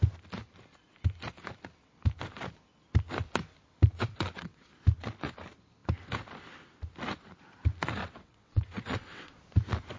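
A thick wooden stick stabbed down into forest soil about once a second, each stroke a dull thud followed by a short crunch of earth and dry leaves, as the ground is broken up by hand to dig a fire pit.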